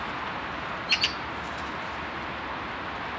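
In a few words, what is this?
bird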